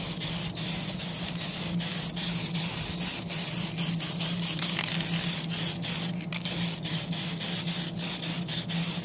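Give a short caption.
Aerosol spray paint can hissing as paint is sprayed onto paper, in a run of bursts broken by many brief pauses, over a steady low hum.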